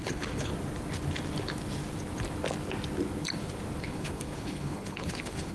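A person eating bread: irregular small crunches and crackles as it is bitten and chewed.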